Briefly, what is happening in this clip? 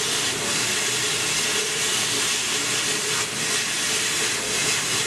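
Laser cutting machine running as it cuts a 3 mm sponge sheet: a steady hiss of air from the air-assist nozzle, with a steady hum underneath.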